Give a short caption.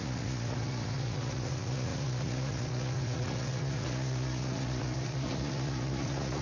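Outboard motor on a small runabout speeding up under the load of a towed inflatable tube, its pitch rising in several steps. Water rushing and wind noise run underneath.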